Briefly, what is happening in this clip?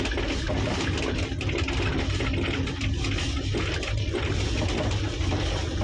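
Car driving on a gravel dirt track, heard from inside the cabin: a steady low engine and tyre rumble with a constant hum, and frequent small clicks and knocks from the rough road.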